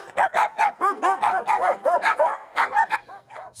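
Small mixed-breed dogs barking rapidly, short sharp barks at about four a second, stopping shortly before the end.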